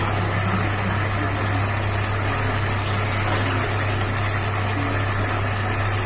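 Masala gravy sizzling and bubbling steadily in a kadai over a gas burner, an even hiss with a constant low hum beneath it.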